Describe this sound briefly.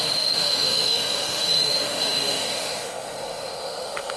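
Quadcopter drone's electric motors and propellers whining steadily in flight, the pitch drifting up and down as the throttle changes.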